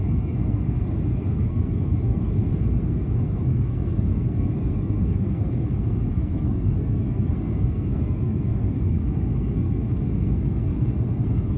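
Steady low rumble of airliner cabin noise, the engines and rushing air heard from a window seat as the plane descends on its landing approach.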